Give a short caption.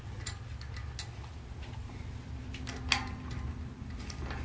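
Metallic clicking and clinking of an 11-speed 11-50 bike cassette and its lockring being threaded onto the rear hub by hand.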